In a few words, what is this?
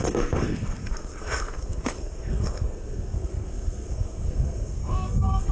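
paintball marker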